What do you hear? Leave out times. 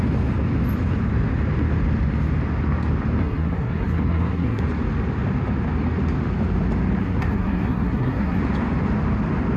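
Steady low rumble of road traffic that slowly grows louder, with a few faint clicks.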